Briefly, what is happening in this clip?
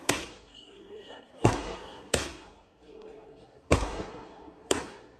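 Firecrackers going off on a street.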